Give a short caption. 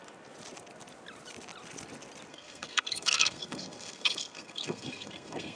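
Birds calling outdoors.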